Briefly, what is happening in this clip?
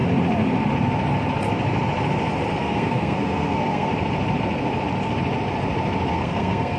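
City bus traffic passing: steady engine and road noise from large buses and other vehicles.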